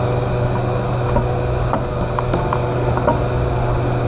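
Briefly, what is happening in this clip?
Hot-air rework gun's blower running steadily with a low hum, heating the glued cap of an Apple Watch charger to soften the glue, with a few small clicks.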